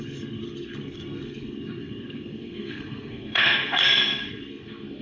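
Two sharp clinks of kitchenware, about half a second apart a little past the middle, each ringing briefly, over a steady low hum.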